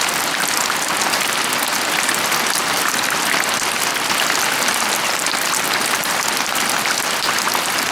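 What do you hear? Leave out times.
Heavy rain falling steadily: a dense, even hiss with many sharp ticks of single drops striking close by.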